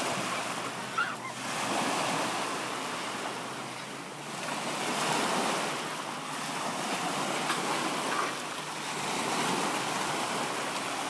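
Small waves breaking and washing up a sandy beach in the shallows, the rush of surf swelling and easing every few seconds.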